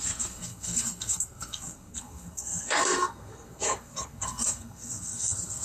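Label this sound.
pastry brush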